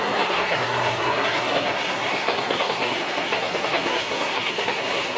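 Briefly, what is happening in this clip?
Container freight train hauled by a DF200 diesel-electric locomotive passing. The locomotive's engine hum comes first.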